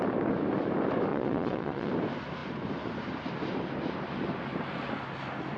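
Wind rushing over the microphone, with the low steady drone of a C-130H's four turboprop engines; the noise eases slightly about two seconds in.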